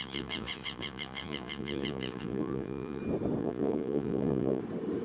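Low rumble of the Airbus A330-900neo's Rolls-Royce Trent 7000 jet engines as the airliner rolls out after landing. Over it, a bird calls in a rapid, even series of about six or seven notes a second, which stops about one and a half seconds in.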